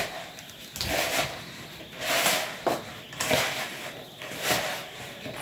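Hands mixing and kneading a crumbly butter-and-flour dough in a plastic bowl: a soft rubbing, squishing swish repeated irregularly, roughly every half second.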